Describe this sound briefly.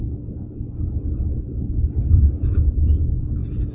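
Felt-tip permanent marker drawing on paper: a few short scratchy strokes.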